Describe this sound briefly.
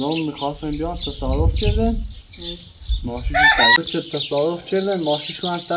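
Small birds chirping steadily over people talking outdoors.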